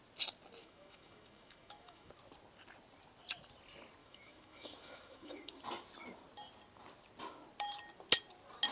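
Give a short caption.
Metal spoon and chopsticks clinking and scraping against a ceramic noodle bowl: a string of sharp, irregular clinks, some of them ringing.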